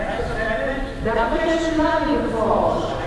cologne, museum ludwig, media works - cologne, museum ludwig, Isa Genzken - video work
video work by Isa Genzken
media works at contemporary art museum ludwig, cologne
Cologne, Germany